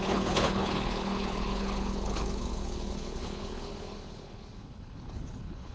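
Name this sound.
motorcycle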